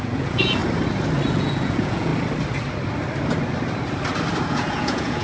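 Street ambience dominated by steady road-traffic noise from passing vehicles, with faint background voices and a few light clicks.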